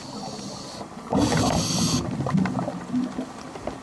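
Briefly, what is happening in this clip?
Scuba diver breathing through a regulator underwater.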